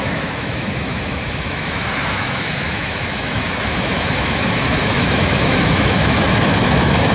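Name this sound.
ocean waves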